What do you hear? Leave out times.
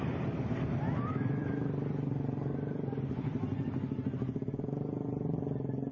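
A vehicle engine running close to the microphone amid the general noise of the scene, with onlookers' voices.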